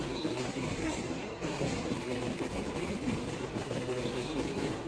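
Aerial fireworks going off in rapid succession, their bursts running together into one continuous loud crackling noise with no clear separate bangs.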